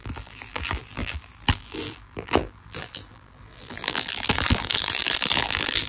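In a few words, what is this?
foil wrapper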